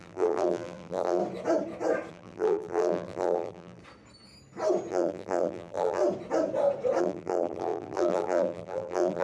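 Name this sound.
dog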